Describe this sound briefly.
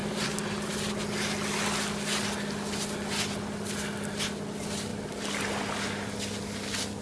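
A steady low hum runs throughout, with faint, irregular crunches of footsteps on shell-strewn sand.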